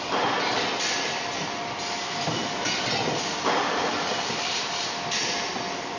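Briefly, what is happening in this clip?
Robotic arc welder laying a series of short welds on stamped steel car-body parts.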